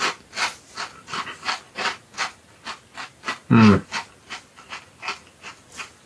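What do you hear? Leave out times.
Crunchy cheese-and-bacon Cornados corn snack being chewed with the mouth close to the microphone.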